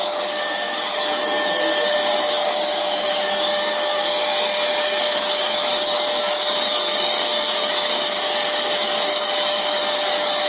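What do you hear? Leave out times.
Portable electric sanitizer spray machine running: its motor holds a steady high whine over rushing air as it sprays.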